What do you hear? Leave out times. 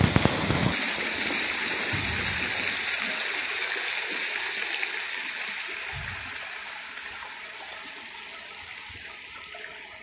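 Fountain jets splashing into a stone basin.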